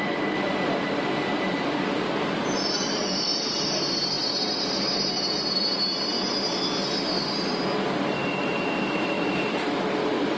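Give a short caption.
Metro train pulling into the station and slowing to a stop, with steady rolling noise throughout.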